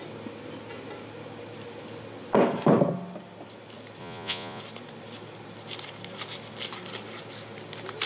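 Numbered slips being drawn from a hard container: two sharp clinks about two and a half seconds in, then scattered faint light ticks over quiet room tone.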